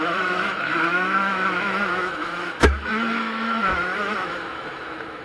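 Yamaha YZ125 two-stroke motocross engine running on the throttle, its note rising and falling. A sharp knock about three seconds in, and the engine eases off near the end.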